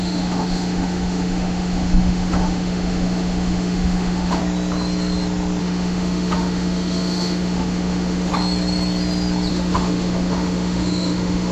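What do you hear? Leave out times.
Steady electrical hum and hiss from a nest camera's microphone.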